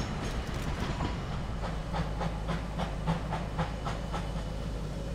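Two-foot narrow-gauge steam train running: a steady low rumble, with a run of light clicks, about four a second, for a couple of seconds in the middle.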